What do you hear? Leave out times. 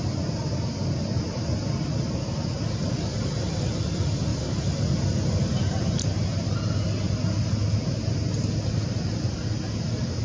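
Steady outdoor background noise: a continuous low rumble with a steady high hiss over it.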